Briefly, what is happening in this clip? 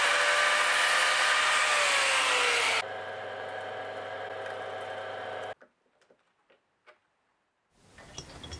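Small metal lathe running with a part spinning in the chuck while abrasive cloth is pressed against it: a loud hissing rasp over the motor's steady whine, in two spells. Between them the whine carries on alone and more quietly, and it dips briefly in pitch a few times.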